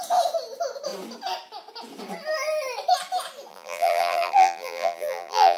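Babies laughing and babbling in a continuous run of short, bubbly giggles.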